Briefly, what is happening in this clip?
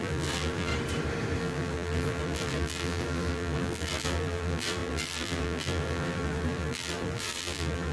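Short, irregular hissing bursts of breath and movement as a man pulls himself up and hangs on a metal pull-up station.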